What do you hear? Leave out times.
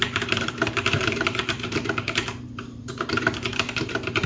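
Steady fast typing on a Royal Kludge RK84 mechanical keyboard with stock RK Brown tactile switches, lightly lubed stabilizers and double-shot ABS keycaps, heard through a camera microphone. The typing stops for a moment several times.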